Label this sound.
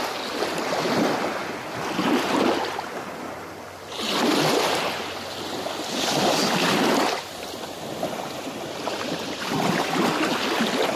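ocean waves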